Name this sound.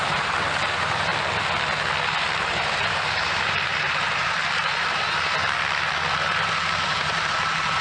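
propeller aircraft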